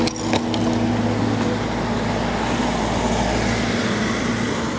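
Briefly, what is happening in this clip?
A motor vehicle's engine running nearby.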